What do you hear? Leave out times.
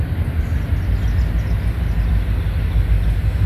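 Low rumble of an approaching freight train's diesel locomotive.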